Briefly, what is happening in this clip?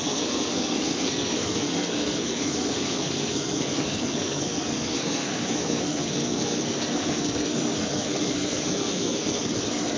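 Steady machinery noise from a running welding-wire drawing and copper-coating line: an even hiss with a constant hum.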